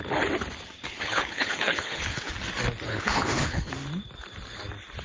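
A dog vocalising close by in the dark: rough, growl-like noise, then a couple of short pitched whines about four seconds in. This is the sound that frightened the campers awake.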